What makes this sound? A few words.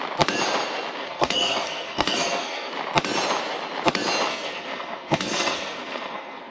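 pistol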